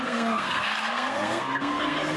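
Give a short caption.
Drift cars sliding sideways at full power, their engines revving up and down over and over while the rear tyres squeal steadily.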